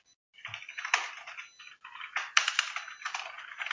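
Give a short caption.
Computer keyboard typing, faint, in quick runs of keystrokes broken by short pauses.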